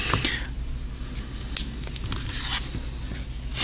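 Folding pocket knife being worked against a plastic-and-card retail pack: one sharp click a little before halfway, then light scraping of the blade on the plastic as the cut begins.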